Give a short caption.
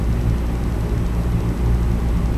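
Steady low hum and rumble with an even hiss.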